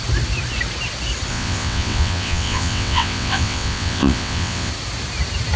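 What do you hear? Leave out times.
Young chickens clucking and peeping softly with scattered short calls, over a low rumble.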